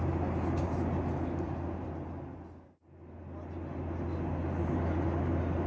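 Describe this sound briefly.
Steady cabin drone of a Boeing 737-900ER in flight: the deep hum of its CFM56-7B turbofans and the rush of air past the fuselage, heard from a seat beside the wing.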